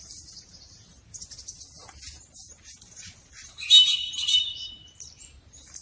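A short, loud, high-pitched blast on a retriever handler's dog whistle about three and a half seconds in, signalling a dog sent out on a blind retrieve, over a faint high hiss.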